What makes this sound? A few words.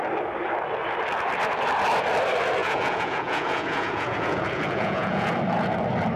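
jet engine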